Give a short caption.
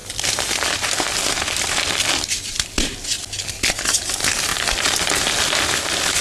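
Bare hands crushing and crumbling dyed green reformed gym chalk: a continuous dry, crunchy crumble of powder and chunks, with a few sharp cracks as firmer lumps break.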